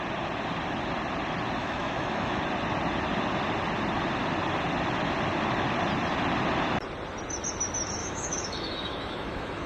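Steady rushing noise that cuts off abruptly about six and a half seconds in, giving way to a quieter outdoor background with a few short high bird chirps.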